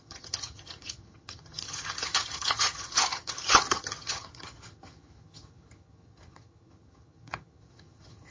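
Foil wrapper of a Panini Prizm baseball card pack being torn open by hand, crinkling loudly for about three seconds, then a few faint ticks.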